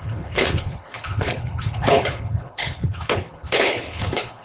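Irregular sharp clicks and knocks of a door closer body and screwdriver tapping against an aluminium door frame header as the closer is held in place for mounting.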